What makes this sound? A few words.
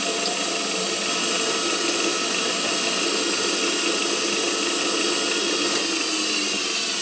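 surface grinder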